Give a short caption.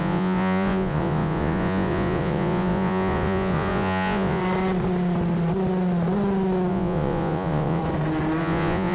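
Onboard sound of a kart's TM K9B 125cc two-stroke engine.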